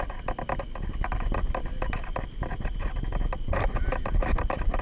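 Mountain unicycle rolling along a dirt trail littered with leaves and twigs: a dense, irregular run of crunches, clicks and knocks over a low rumble, with a louder clatter a little before four seconds in.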